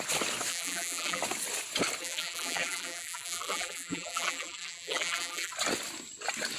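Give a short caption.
Footsteps and movement through dry leaf litter and grass: irregular crackles, rustles and light knocks, with a thin steady high tone behind them.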